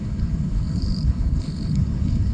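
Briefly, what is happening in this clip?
Insects trilling in short spells, with a metal fork clicking against a small nonstick camping frying pan.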